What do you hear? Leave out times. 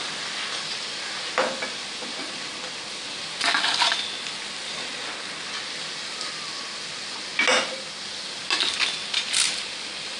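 Oil in a kadhai, still hot after the burner is turned off, sizzling with a steady hiss as deep-fried potato bread rolls are lifted out. A metal perforated skimmer clinks and scrapes against the pan at irregular moments throughout.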